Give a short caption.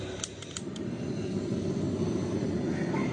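Scattered knocks and clatter of dry coconut shells being handled while a fire is laid and lit, with a rooster crowing in the background.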